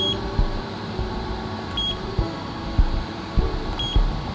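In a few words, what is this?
IPL device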